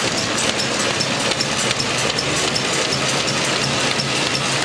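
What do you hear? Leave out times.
Industrial paper-processing machine running.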